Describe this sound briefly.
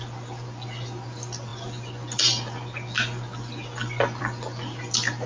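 Snow crab legs being cracked and picked apart by hand, with quiet chewing.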